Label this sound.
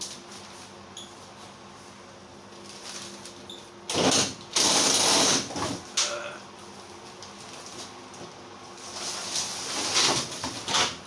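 ceiling panel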